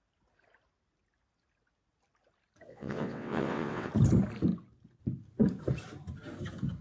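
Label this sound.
canoe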